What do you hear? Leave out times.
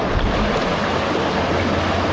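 Small creek flowing, a steady, even wash of running water.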